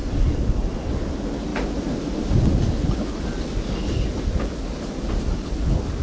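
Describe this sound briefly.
Wind buffeting the microphone in uneven gusts, a low rumble that swells and fades. A few faint bird chirps come through now and then.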